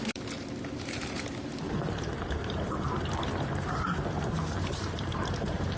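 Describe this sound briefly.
Plastic-gloved hands rustle as chicken pieces are tossed in arrowroot powder.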